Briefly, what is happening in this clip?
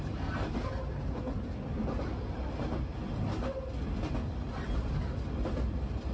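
Local diesel railcar running along the track: a steady rumble with scattered clicks from the wheels passing over rail joints.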